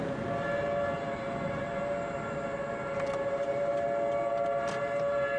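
Outdoor tornado warning sirens sounding a steady chord of several held tones, heard from inside a moving car over road noise.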